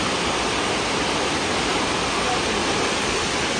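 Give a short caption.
Steady rush of Dunn's River Falls, water pouring down its stepped rock cascades into the pool below.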